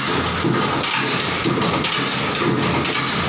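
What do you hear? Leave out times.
Stainless-steel screws clattering down a sheet-metal chute into a steel pan, over the steady, loud running of the screw-making machine.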